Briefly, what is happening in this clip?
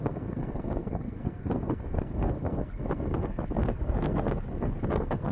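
Road traffic among scooters and motorbikes, with the microphone buffeted by wind and jostled in irregular loud jolts while moving.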